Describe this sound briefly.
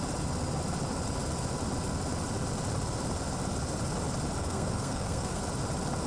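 A steady, even noise, strongest in the low range, with a faint steady tone above it and no distinct events.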